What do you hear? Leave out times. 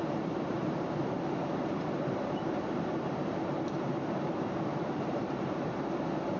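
Cabin noise of a Boeing 767-300 in cruise, heard inside the cabin by the wing: a steady, even rush of airflow and engine noise from its Rolls-Royce RB211 engines, with a steady low hum underneath.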